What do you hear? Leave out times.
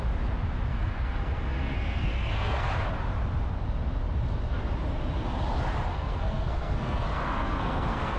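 Road noise from a moving car: steady tyre and wind rumble.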